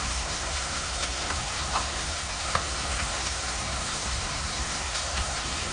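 Sliced onions and garlic frying gently in oil in an aluminium pan: a steady, soft sizzle with a few small pops spread through it.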